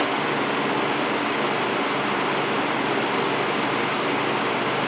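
Steady hiss of background noise with a faint low hum, and one small click just after the start.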